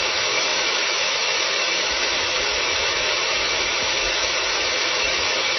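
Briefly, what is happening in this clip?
Steady hiss of FM receiver noise from a KiwiSDR software-defined radio tuned to a weak carrier on 26.110 MHz, a TV station's remote broadcast cue channel, with no programme audio on it.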